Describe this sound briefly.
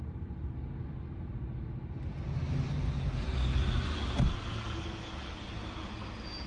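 Sounder commuter train of bi-level coaches passing on the tracks, a steady rolling rumble.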